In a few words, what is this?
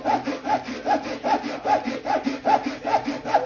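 hand saw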